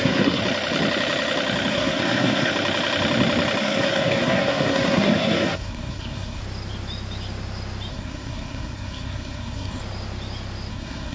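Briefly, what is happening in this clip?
Mini excavator's diesel engine running steadily while it digs.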